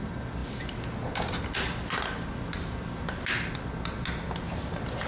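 About ten sharp metallic clicks and clinks at irregular spacing, starting about half a second in, from a spark plug socket wrench being turned as a spark plug is screwed back into a motorcycle engine's cylinder head.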